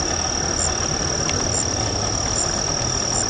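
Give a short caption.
Crickets trilling steadily in one high unbroken tone, with a few faint, sharp clicks.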